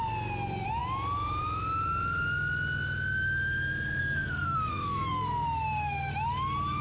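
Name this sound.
siren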